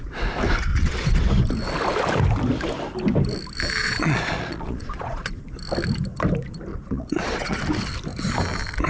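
Water lapping and slapping against the hull of a small boat, with scattered knocks and wind on the microphone.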